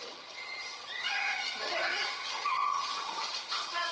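A small dog whining and yipping in several short, high-pitched calls, with people's voices around it.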